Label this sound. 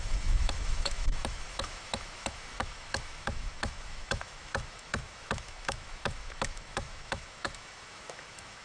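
hatchet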